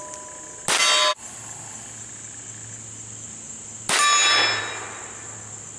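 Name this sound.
revolver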